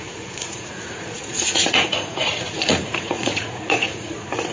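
Mustard seeds crackling in hot oil in a metal kadai, with a wooden spatula stirring and knocking against the pan. There are scattered sharp clicks and taps, about one a second from about one and a half seconds in, over a faint hiss.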